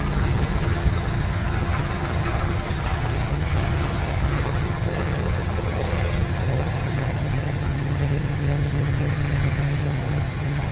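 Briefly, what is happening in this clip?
Helicopter running on the ground with its turbine whining and its main rotor turning.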